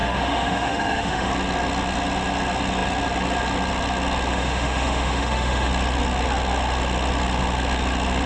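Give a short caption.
Steady noise of running machinery on an industrial basket fryer line.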